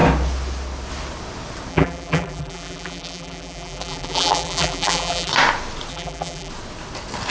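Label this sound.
cake ring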